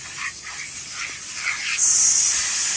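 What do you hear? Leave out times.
Garden hose spray nozzle spraying water into a stainless steel bowl, whipping dish soap into suds, a steady hiss of water.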